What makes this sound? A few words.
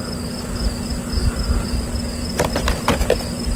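cardboard box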